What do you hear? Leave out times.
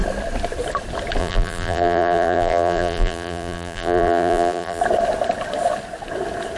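Muffled underwater sound picked up by a camera in the water: a steady low hum with several louder swells of water noise.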